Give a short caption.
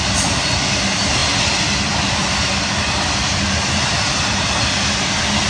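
Double-stack intermodal well cars of a Florida East Coast Railway freight train rolling past close by: a steady rumble of steel wheels on rail, with occasional clicks.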